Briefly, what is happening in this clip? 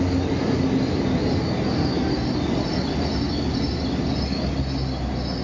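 Great Western Railway Class 800 Intercity Express Train rolling slowly past, with a steady rumble and hum.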